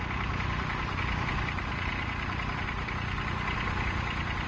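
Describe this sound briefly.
Fordson Dexta tractor engine running steadily under load as the tractor pulls a plough.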